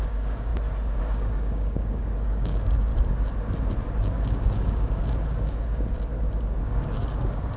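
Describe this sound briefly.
Car cabin noise while driving slowly: a steady low rumble of engine and tyres with a faint steady hum, and scattered light ticks.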